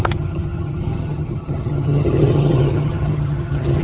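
Lifted Jeep Cherokee's engine under load as it crawls up a rock ledge, the revs swelling about two seconds in and then easing back off.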